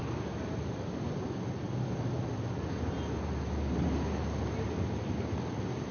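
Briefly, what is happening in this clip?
Steady rushing of a swollen river in flood, fast brown water churning and swirling.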